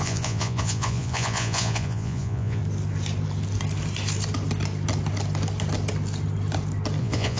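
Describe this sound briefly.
Wire whisk stirring flour into cake batter in a glass bowl.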